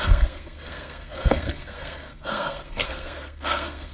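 A mountain biker's heavy, laboured breathing, loud panting breaths about once a second, over a steady low rumble.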